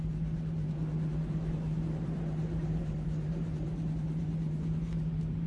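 Coloured pencil shading on paper, a soft continuous scratching, over a steady low hum.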